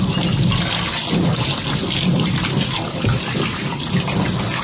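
Kitchen tap running into a stainless steel sink as a boneless milkfish (bangus) is rinsed under the stream by hand. It is a steady rush of water with uneven splashing as the hands move the fish.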